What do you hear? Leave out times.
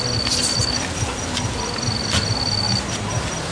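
A long bamboo-handled digging bar with a narrow metal blade being driven into soil to dig a planting hole.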